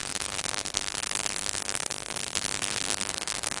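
Steady static hiss of the recording's background noise during a pause in a man's speech, with a word beginning right at the end.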